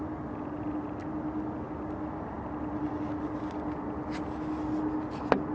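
Steady hum of a motor vehicle: a constant low drone over a rushing background. A few faint clicks, and one sharp click near the end.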